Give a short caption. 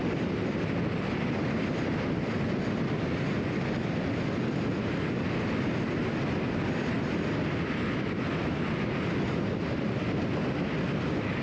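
Steady road noise of a car cruising at freeway speed: tyres rolling on the concrete and wind, an even rumble with no breaks.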